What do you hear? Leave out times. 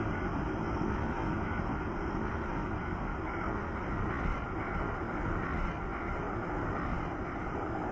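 Experimental noise-drone recording: a loud, steady, dense rumbling roar with no clear notes, beat or voice, heaviest in the low end.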